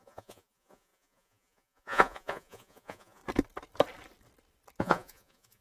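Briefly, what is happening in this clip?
Shrink wrap and a foil trading-card pack wrapper being torn open and crinkled by hand, in several short bursts of tearing and crinkling with quiet gaps between.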